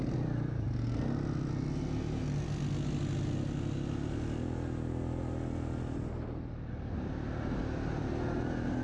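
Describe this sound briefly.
An ATV's engine running steadily under way on a dirt trail.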